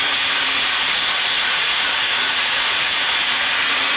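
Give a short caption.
Angle grinder with a solid-backed BCM fibre disc grinding the face of a damascus steel bar flat, running loudly and continuously, its motor note wavering slightly as it is pressed into the steel.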